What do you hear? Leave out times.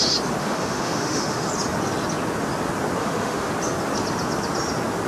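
Outdoor ambience: a steady low rush with scattered high chirps and short trills of small wildlife.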